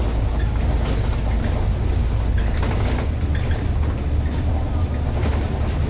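Cabin noise of a double-decker bus on the move, heard from the upper deck: a steady low engine drone under road noise, with a few brief knocks and rattles about halfway through.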